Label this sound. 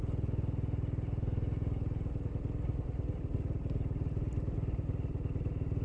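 motorcycle engine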